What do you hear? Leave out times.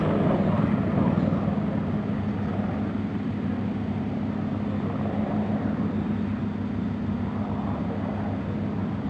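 Eurocopter Tigre twin-turbine attack helicopter in flight overhead.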